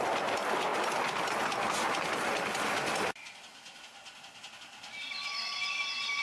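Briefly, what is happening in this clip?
Miniature ride-on steam train.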